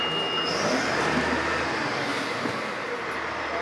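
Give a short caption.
Fire engine's motor running steadily at a standstill.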